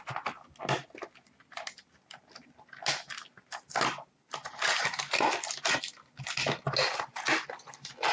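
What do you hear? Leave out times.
A box of hockey cards and its packs being opened by hand: intermittent crinkling and tearing of wrappers and cardboard, with light clicks of cards being handled and short pauses between bursts.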